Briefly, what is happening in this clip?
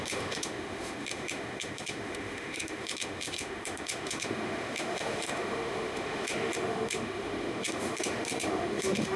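A 3x3 Rubik's cube being turned by hand: quick, irregular plastic clicks and clacks as its layers are twisted, in rapid runs with short pauses.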